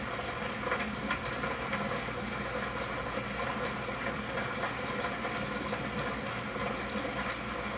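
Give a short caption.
Aquarium air bubbler running: a steady stream of air bubbles rising and popping at the water surface, with a faint steady hum underneath.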